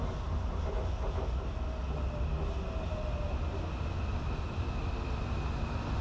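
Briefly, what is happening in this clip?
Electric commuter train running through the station with a steady heavy rumble.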